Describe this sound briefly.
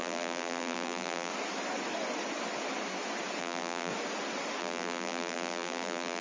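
Steady downpour of rain falling onto standing floodwater, a dense even hiss that does not let up.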